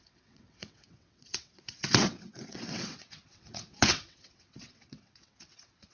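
Hands handling and opening a cardboard shipping box: scattered taps and scrapes on the cardboard, with two loud, sharp tearing rasps about two and four seconds in, the first drawn out for about a second.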